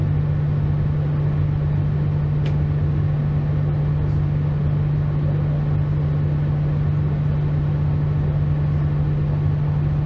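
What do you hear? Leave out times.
Regional passenger train running steadily, heard from on board: a constant rumble with a strong, steady low hum.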